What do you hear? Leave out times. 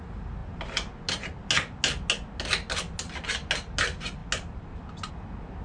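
Steel chisel scraping grease out of a tube and smearing it onto a hedge trimmer's gear head and blades.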